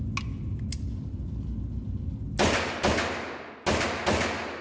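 Five 9mm shots from a Grand Power Stribog pistol-caliber carbine, fired semi-auto in two quick pairs and then a single over about two and a half seconds, each ringing out in the echo of an indoor shooting range. Before the shots there is a low rumble.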